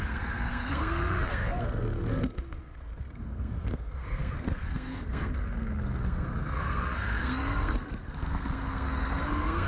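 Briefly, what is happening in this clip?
Losi Mini-T 2.0's 6,000 kV Dynamite brushless motor and drivetrain whining, rising and falling in pitch with the throttle over a loud rumble of tires on carpet, heard from a camera mounted in the truck's body.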